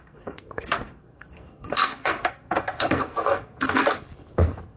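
Clicks, taps and scrapes of a screwdriver and fingers working inside a desktop PC's steel case, pressing a DDR4 RAM module down into its motherboard slot, with a duller knock about four and a half seconds in.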